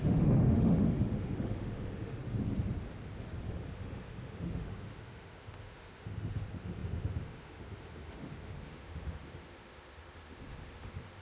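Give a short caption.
Steady rain with rolling thunder.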